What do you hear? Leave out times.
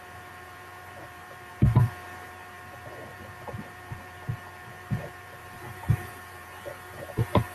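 Steady electrical hum picked up by a computer's microphone, with several faint steady tones in it. Scattered faint clicks run through it.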